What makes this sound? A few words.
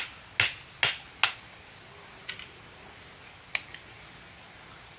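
clicks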